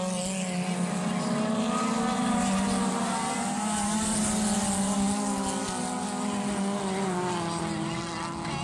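A pack of 2.1 Modified race cars running flat out around a dirt oval, several engines overlapping, their notes rising and falling as the cars pass.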